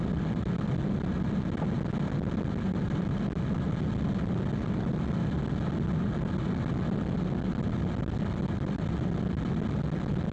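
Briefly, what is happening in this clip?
Steady tyre and road noise heard inside the cabin of a 2020 Hyundai Ioniq Electric cruising at expressway speed, a low, even rumble with no changes.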